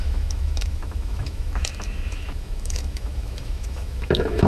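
Light clicks and taps of hand tools and wire being worked against a 12-volt socket splitter's circuit board, with two sharper clicks near the end.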